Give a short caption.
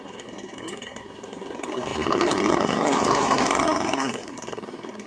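Small fan motor from an Airworks fan heater running with its blade set on a bare desk, vibrating and rattling against the desktop because the blade set is slightly out of balance.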